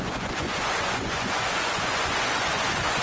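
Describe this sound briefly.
Heavy tropical rain pouring onto the river and the dock roof overhead, a steady loud hiss.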